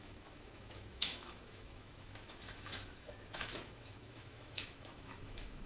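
Crisp deep-fried chicken coating, made with cornflour and oats, crunching and crackling in a handful of short, sharp clicks. The loudest comes about a second in.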